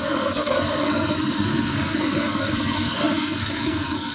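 Steady rushing noise of a gas burner running under a griddle, with one brief click about half a second in.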